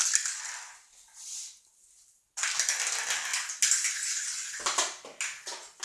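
A walnut rolling and clattering across a tiled floor as Maine Coon kittens chase and bat it, their claws scrabbling on the tiles. Quiet briefly about one and a half seconds in, then dense scuffling with sharp clicks.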